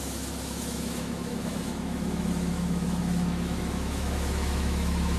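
Steady low mechanical hum of running factory machinery, growing louder about one and a half seconds in and dropping out for a moment just before the end.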